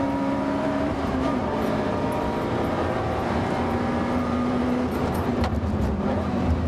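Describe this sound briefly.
Honda K20A 2.0-litre inline-four of an Accord Euro R (CL7) heard from inside the cabin at race pace: the engine note climbs steadily under full throttle, drops sharply at each upshift, and slides down under braking into corners before climbing again.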